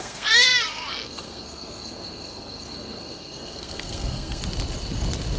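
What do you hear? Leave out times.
A young child crying in several loud wails that rise and fall in pitch.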